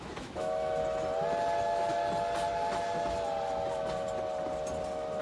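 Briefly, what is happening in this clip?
Steam whistle of No. 93, a 2-8-0 Consolidation steam locomotive, blowing a chord of several notes in a series of blasts, heard from the rear of the train: two brief toots.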